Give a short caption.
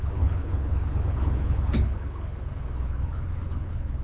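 A fishing boat's motor running under way, a steady low rumble with two sharp knocks.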